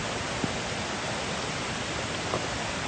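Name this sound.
ambient noise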